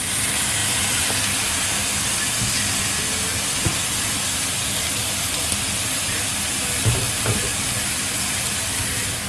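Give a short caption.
Food sizzling as it fries in a hot pan.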